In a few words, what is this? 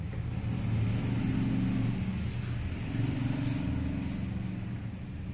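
vehicle engine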